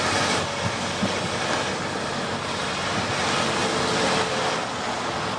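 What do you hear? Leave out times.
A car driving along a road: steady road and wind noise that swells and eases.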